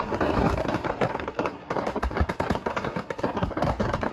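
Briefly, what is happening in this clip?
Firecrackers packed inside a burning Ravana effigy going off in a rapid, dense barrage of cracks and bangs as the effigy goes up in flames.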